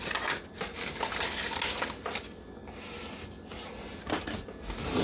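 Chili powder seasoning packet crinkling and rustling as it is handled and emptied over a pot of chili, with a soft hiss partway through.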